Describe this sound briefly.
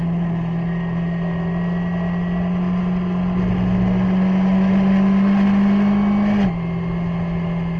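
Skip Barber open-wheel race car's 2.0-litre SOHC engine pulling hard under full throttle, heard from on board.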